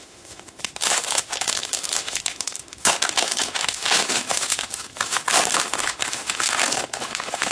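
Foil wrapper of a Pokémon card booster pack crinkling and tearing as it is ripped open by hand, starting about a second in.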